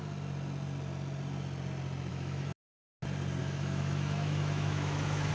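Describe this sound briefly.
New Holland 4710 tractor's three-cylinder diesel running steadily under load while it pulls a rotary tiller through flooded mud, its engine note shifting in pitch now and then.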